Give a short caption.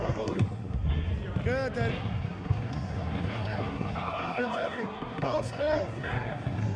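Indoor soccer play on a wooden sports-hall floor. Shoes squeak again and again as players turn, the ball thuds off feet and floor several times, and players' voices carry in the background.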